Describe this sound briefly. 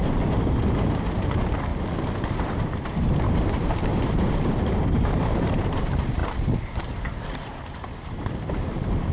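Wind buffeting a helmet-mounted camera's microphone as a mountain bike runs fast down a dirt trail strewn with dry leaves, with tyre rumble and occasional knocks and rattles from the bike.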